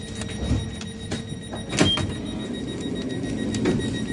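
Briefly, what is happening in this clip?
Electric commuter train, an Sm5 (Stadler FLIRT) unit, running into the station and slowing to a stop.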